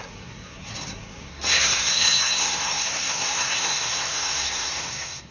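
Cordless power tool running steadily for nearly four seconds with a thin high whine, starting about one and a half seconds in and cutting off sharply, after a couple of light clicks.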